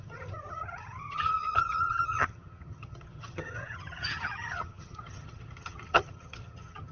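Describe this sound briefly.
Backyard hens clucking.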